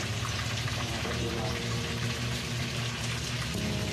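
Hot oil sizzling steadily in a frying pan as pork meatballs and chicken pieces fry.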